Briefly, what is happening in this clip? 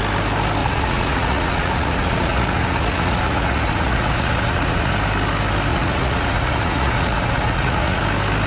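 Tracked rice combine harvester (Sit Charoen build) running under load while cutting and threshing rice.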